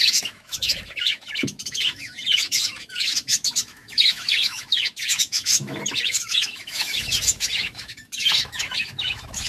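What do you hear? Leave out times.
A flock of budgerigars chattering without pause, a dense stream of quick high chirps and squawks overlapping one another.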